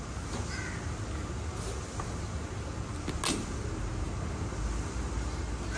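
Steady street background rumble with one sharp clack about halfway through, a large kitchen knife being set down on a plastic cutting board.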